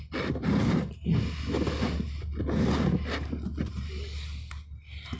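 Bare hand digging and scraping through loose soil around a plant's roots, in irregular bursts of scratching and rustling.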